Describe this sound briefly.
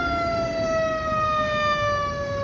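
Fire engine siren wailing: a quick rise in pitch, a slow fall.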